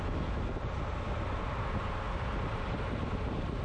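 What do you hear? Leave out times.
A Mack dump truck's diesel engine running under way, a steady low rumble mixed with road noise, heard from a camera mounted outside the cab.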